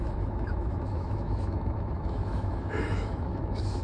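Steady low rumble of car engine and road noise heard from inside the cabin of a moving car.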